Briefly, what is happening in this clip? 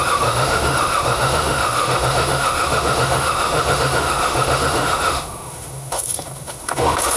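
Starter cranking a Jeep Wrangler's 3.6 Pentastar V6 with the accelerator floored so it does not fire, turning it over only to prime the oil system, with oil pressure still at zero.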